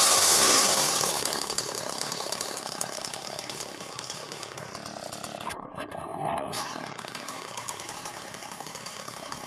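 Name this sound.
chainsaw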